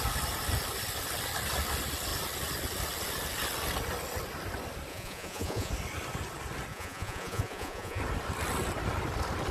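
Wind buffeting the microphone of a camera carried on a moving road bike, a steady rushing noise with a fluctuating low rumble. A higher hiss eases about three and a half seconds in.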